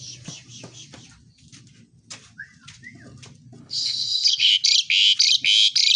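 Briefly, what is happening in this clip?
Asian pied starling (jalak suren) calling: a few short rising whistles among soft clicks.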